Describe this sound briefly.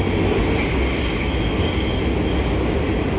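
R160A (Alstom-built) New York subway car running between stations, heard from inside the car with the air conditioning off: a steady loud rumble of wheels on rail.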